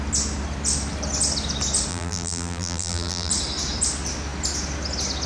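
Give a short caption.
Eastern chipmunk giving its repeated chip alarm call.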